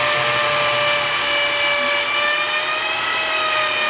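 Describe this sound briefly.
Corded electric drill boring a hole into a cement wall.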